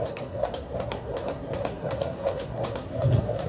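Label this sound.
skipping rope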